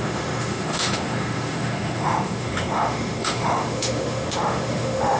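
Wine braising liquid with chicken bubbling at a simmer in a wok, with sharp pops every second or so, the loudest about a second in.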